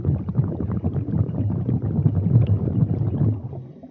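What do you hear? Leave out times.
Scuba diver breathing through a regulator.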